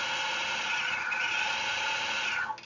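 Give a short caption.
Gammill Statler longarm quilting machine stitching on its own: a steady motor whir with a high, even whine.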